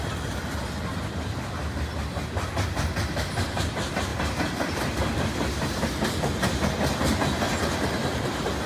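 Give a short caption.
Mixed freight cars of a CN train rolling past, their steel wheels rumbling on the rails with a steady clickety-clack of wheel clicks over the rail joints.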